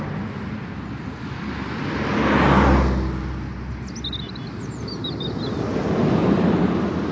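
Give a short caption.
Outdoor street traffic.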